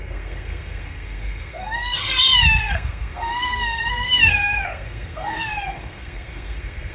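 A cat meowing three times, each call rising and then falling in pitch; the middle call is the longest and the first the loudest.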